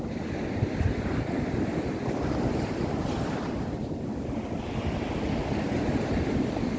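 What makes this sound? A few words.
ocean waves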